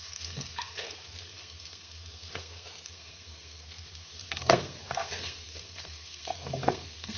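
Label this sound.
frying pan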